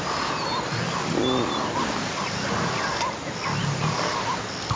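Lionesses growling faintly and low while feeding at a kill, a soft rumble about once a second.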